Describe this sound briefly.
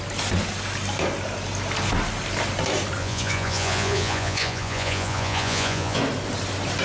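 Water running steadily from a tap into a steel bowl, over a low steady hum.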